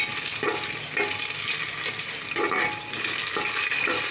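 Cashews, green chillies and whole spices sizzling in hot oil in a pressure cooker as they are stirred, with about five short knocks and scrapes against the pot.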